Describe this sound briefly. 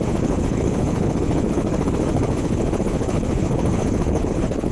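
Steady rotor noise of a helicopter or drone in flight, heard from on board: an even, deep rushing with a faint thin high whine over it.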